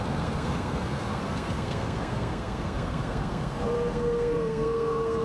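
Lifted Ford Super Duty dually pickup's engine running with a low rumble as the truck rolls slowly. About three and a half seconds in, a long steady horn blast starts and holds.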